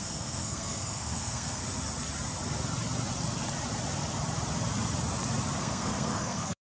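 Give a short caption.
Steady outdoor background noise.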